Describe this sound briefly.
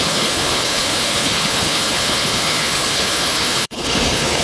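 Gantry milling machine's spindle running and milling a large welded steel machine bed: a loud, steady machining noise with several steady tones that shift a few times.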